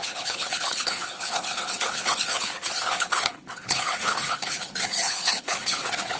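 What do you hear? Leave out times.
Metal wire whisk beating cocoa pudding powder into milk in a coated pot: rapid, steady scraping and swishing strokes against the pot.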